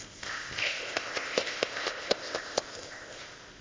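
Applause from a congregation after a sung solo, starting about half a second in, with several louder single claps standing out, dying away by about three seconds in.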